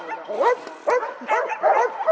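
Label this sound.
dog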